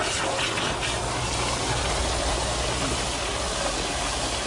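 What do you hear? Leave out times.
Water jetting from a garden hose spray nozzle into a paddling pool, a steady hiss of spray hitting the water and the plastic liner.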